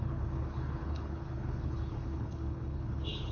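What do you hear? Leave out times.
Steady low background rumble and hum.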